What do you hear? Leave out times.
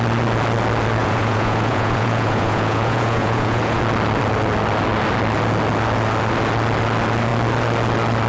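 Onboard sound of an E-flite Eratix RC plane's electric motor and spinning propeller in flight, heard from a camera mounted on the plane, with loud wind rush over the microphone.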